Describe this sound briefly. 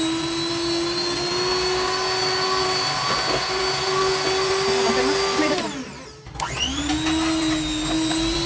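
Electric hand mixer beating butter and powdered sugar.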